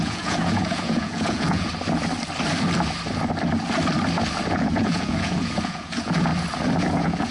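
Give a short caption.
Water splashing and rushing along a Hobie 16 catamaran's hull in choppy waves, with wind on the microphone.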